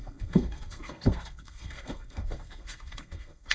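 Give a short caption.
Irregular knocks and clicks on a wooden boat as the crew works.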